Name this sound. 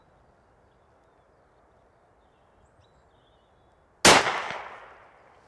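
rifle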